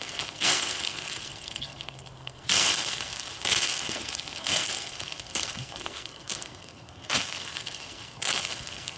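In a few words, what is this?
twigs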